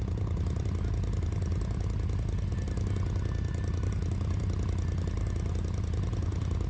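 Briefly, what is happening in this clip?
Side-by-side UTV engine idling steadily, a low, even running sound with no revving.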